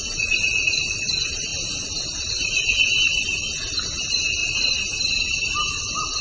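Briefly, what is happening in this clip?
Chorus of insects trilling.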